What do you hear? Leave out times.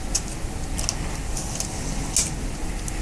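Rolleiflex 3.5 twin-lens reflex camera's winding crank and shutter mechanism.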